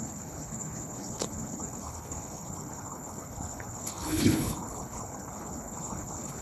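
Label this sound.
insects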